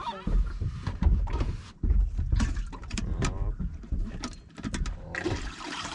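Knocks and thumps of gear being handled on a boat, with a brief honking call about three seconds in. From about five and a half seconds in, seawater splashes and pours as the fish bucket's water is changed.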